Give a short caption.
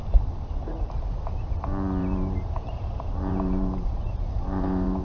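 A frog calling from the pond.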